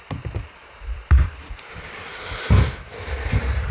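Computer keyboard typing: a few light key clicks, then two heavier keystrokes about a second and a half apart, the first the loudest, followed by some softer taps.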